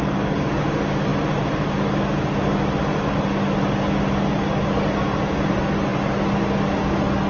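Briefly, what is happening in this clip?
Steady, loud machinery drone with a low hum.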